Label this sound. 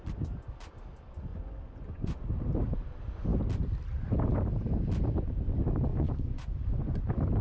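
wind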